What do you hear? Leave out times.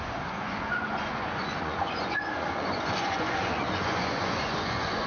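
Amsterdam street trams running on street track, passing close: the rumble and rattle of wheels on rail.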